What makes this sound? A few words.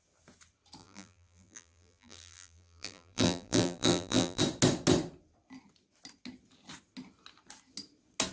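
hammer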